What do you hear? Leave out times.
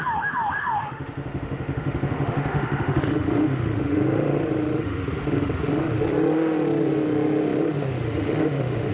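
An emergency-vehicle siren sounds a fast, repeated up-and-down yelp over a motorcycle engine.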